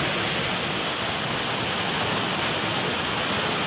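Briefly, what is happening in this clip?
Steady rushing of fast-flowing white water from a stream cascade.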